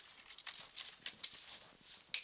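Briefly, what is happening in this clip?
Boots crunching in snow and dry sticks cracking and rustling as branches are handled and laid over a hole, in irregular sharp crackles.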